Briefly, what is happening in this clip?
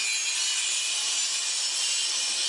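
Handheld power saw cutting along the edge of a wooden tabletop, guided by a clamped straightedge: a steady motor whine under the hiss of the cut.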